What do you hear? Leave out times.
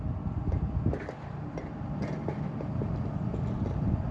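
John Deere 9600 combine's diesel engine running steadily as the machine drives across gravel.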